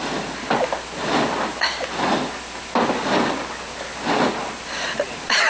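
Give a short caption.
Scattered light knocks and scrapes with faint, distant voices.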